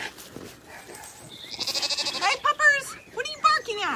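Zwartbles lambs bleating: several high, wavering calls in quick succession from about halfway through, after a few faint ticks and rustles.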